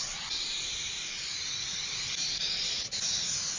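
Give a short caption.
Aerosol spray-paint can hissing in long continuous strokes, its tone sweeping as the nozzle moves along the wall, with a few short breaks between strokes. It opens with a few knocks as a can is taken from a box of spray cans.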